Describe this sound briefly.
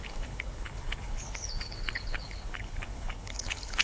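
A cat lapping water from a puddle right at the camera.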